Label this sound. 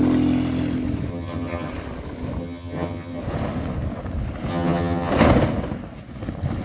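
engine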